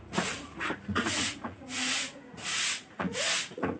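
Fingers scraping and rubbing rice and curry around a steel plate while eating by hand, in short repeated rasping rubs.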